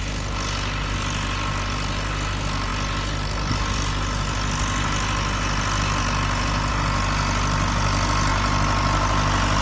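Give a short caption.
Tractor engine running steadily while it tows trailed gang mowers over grass, with the whir of the mower reels.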